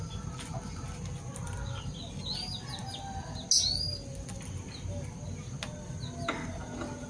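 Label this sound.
lovebird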